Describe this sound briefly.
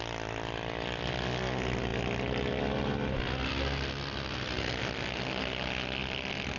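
Several racing quad bikes running at full throttle together, their engine notes rising and falling and overlapping as the riders work the throttles through the turn.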